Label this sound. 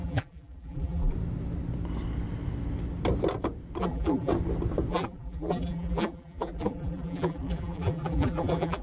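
electric screwdriver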